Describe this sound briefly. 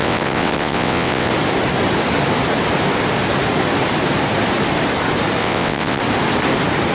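Creek water rushing over rocky shoals.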